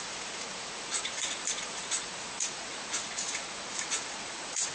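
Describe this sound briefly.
Irregular light clicks and taps from a parrotlet moving about its wire cage.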